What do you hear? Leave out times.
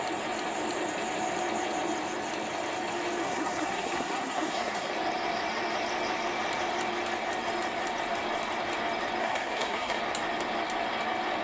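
Metal lathe running while a twist drill bores the centre of a steel flywheel blank.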